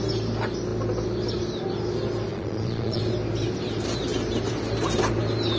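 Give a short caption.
Chicks peeping.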